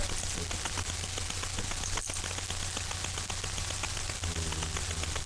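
Dense crackling and scratching from a small dog scuffling with a plush toy on fabric close to the microphone, over a steady low electrical hum.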